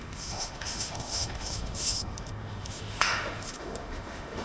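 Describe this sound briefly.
Scattered light clicks and ticks from a Shimano Vanford spinning reel and rod being handled during a retrieve.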